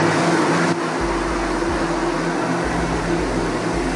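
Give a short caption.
Electric pressure washer running steadily with a constant hum, its water jet spraying onto a silk screen to wash out the unexposed emulsion.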